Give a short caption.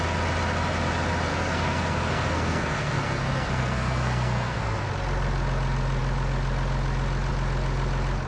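Farm tractor engine running as the tractor is driven, its engine speed stepping up and down several times.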